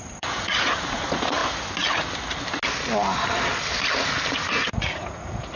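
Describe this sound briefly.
Duck pieces stir-frying and sizzling in a wok over a wood fire, with a metal spatula scraping and clacking against the pan several times.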